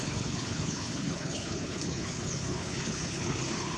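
Steady outdoor background noise, a low rumble under an even hiss, with a couple of brief faint high chirps.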